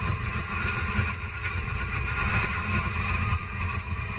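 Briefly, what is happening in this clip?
Dirt-track hobby race truck's engine running on the track, heard from inside the cab: a loud, steady low rumble with a constant noisy rush over it.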